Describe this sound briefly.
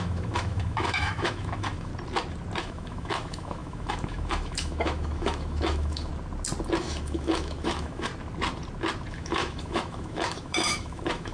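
Chewing crunchy marinated jellyfish.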